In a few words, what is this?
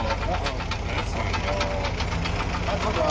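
car engine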